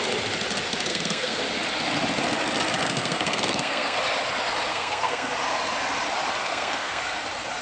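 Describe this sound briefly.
Aster FEF-3 Gauge 1 live-steam model locomotive running on garden track: a steady steam hiss with wheel-on-rail noise.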